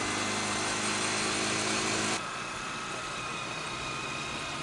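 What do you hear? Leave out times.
Motorcycle engine running under way, its pitch creeping slowly upward.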